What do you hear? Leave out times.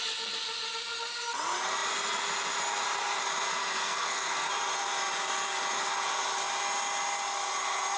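Angle grinder with an abrasive disc grinding rust off a steel plate.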